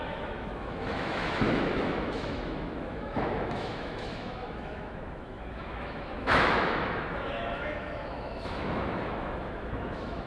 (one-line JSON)
{"title": "Hohestr., Passage", "date": "2008-12-31 23:45:00", "description": "31.12.2008 23:45 Silvester", "latitude": "50.94", "longitude": "6.96", "altitude": "67", "timezone": "Europe/Berlin"}